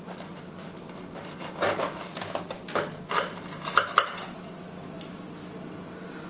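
Knife cutting through a baked pizza, the blade scraping and clicking against the baking tray in a quick run of strokes for about two seconds, starting about one and a half seconds in; otherwise a faint steady hum of room tone.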